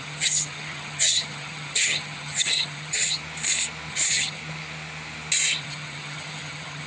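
A string of short, sharp hissing rasps, about one or two a second, over a steady low hum. The sound cuts out abruptly near the end.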